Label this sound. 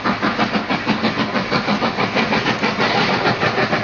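steam locomotive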